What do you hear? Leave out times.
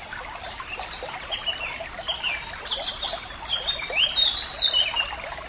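Steady trickle of running water with birds chirping over it.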